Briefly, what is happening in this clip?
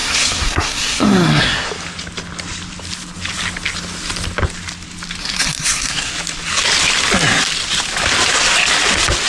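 Husqvarna T542i battery top-handle chainsaw cutting into a poplar limb.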